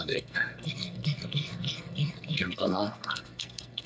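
A cat licking a paste treat from a squeeze tube: quick, repeated wet licks, several a second. A person says a short word near the end.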